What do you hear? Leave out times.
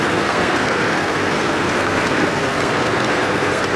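A large audience applauding steadily, dense clapping that holds at an even level without a break.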